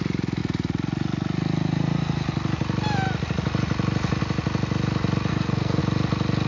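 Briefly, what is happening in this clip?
Dirt bike engine idling close by, a steady rapid firing with no revving.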